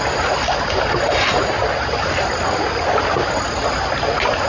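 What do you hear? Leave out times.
Shallow river flowing over stones, a steady rushing and trickling, with insects shrilling steadily on two high pitches. A few sharp clicks cut through now and then.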